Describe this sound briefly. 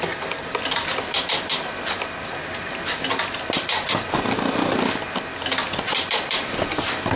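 Home-built 16mm/double-eight telecine working frame by frame.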